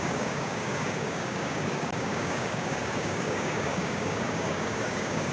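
Muddy flash-flood water rushing and churning past in a steady, loud torrent.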